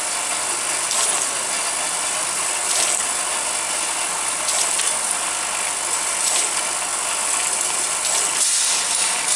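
GZ 50 vial crimping machine running: a steady mechanical noise from its rotary table and drive, with a light click every couple of seconds.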